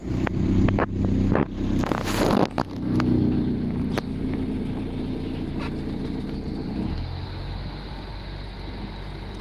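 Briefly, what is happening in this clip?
Perkins 4108 four-cylinder marine diesel running steadily.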